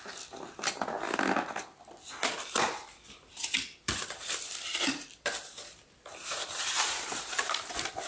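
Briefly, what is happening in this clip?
Cardboard gift box being unpacked by hand: a box slid out of its sleeve and opened, with rustling, scraping and scattered light clicks of cardboard.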